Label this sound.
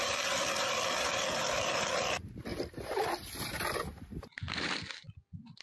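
ice auger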